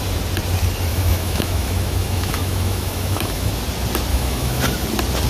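Footsteps on a hiking trail: sharp, irregular taps roughly once a second over a low rumble.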